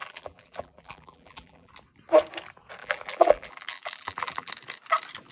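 A dog eating dry kibble from a plastic slow-feeder bowl: irregular crunching and clicking as it chews and noses the pellets against the bowl's plastic ridges, with two louder bursts a little under halfway and about two-thirds of the way through.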